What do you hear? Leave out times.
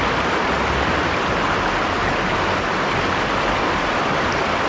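River water rushing steadily over stones in a constant, even rush.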